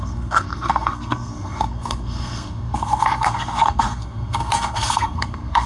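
Pink plastic lid of a portable mini blender handled close to the microphone: irregular small clicks, scrapes and rubbing as the lid and its rubber seal are worked by hand.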